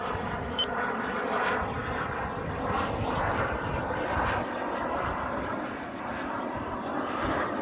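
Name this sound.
jet turbine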